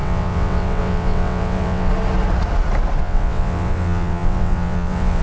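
1955 Ford Fairlane's tri-power V8 running while driving, a steady engine drone with road and tyre noise heard from inside the cabin.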